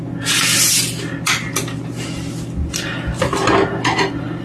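Paper rustling and sliding as a folded paper boat is lifted off a paper sheet, with a sharp click about one and a half seconds in and a few more soft knocks and rustles later on.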